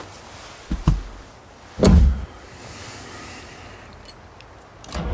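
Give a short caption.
A man settling into a car's driver's seat with a couple of dull knocks.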